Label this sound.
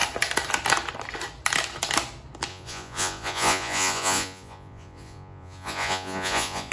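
foil pouch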